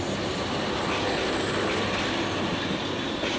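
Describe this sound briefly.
Passenger coaches of a passing intercity train rolling by close at hand.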